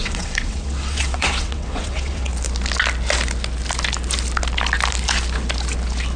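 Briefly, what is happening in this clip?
Powder-and-water slime being stretched, pulled apart and squeezed in the hands: faint sticky crackles and squelches, with a few sharper snaps.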